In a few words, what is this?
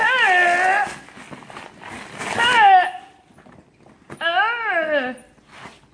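singing voice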